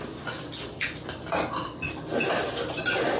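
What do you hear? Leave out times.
Forks and spoons clinking and scraping on ceramic dinner plates and bowls as several people eat, in scattered irregular clicks.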